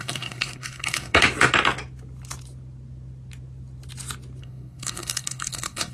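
Sticker wrapping and a thin plastic bag being torn and crinkled by hand while unwrapping a small toy capsule. There is a loud crackly burst about one and a half seconds in, then softer crinkles near the end.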